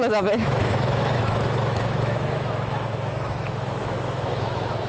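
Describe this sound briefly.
Strong wind blowing across the microphone: a steady rushing noise with a constant low rumble.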